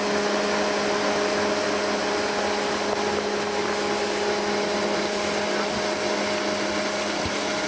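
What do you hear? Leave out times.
Snowmaking fan gun running: a steady rushing blast of air and spray over a steady motor hum.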